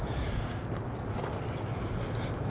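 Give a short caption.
Steady wind rumbling on the microphone.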